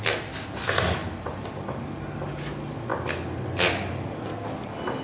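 A few scattered knocks and rubs of handling as the metal engine cover is shifted and turned by hand on its mat, with no engraver running.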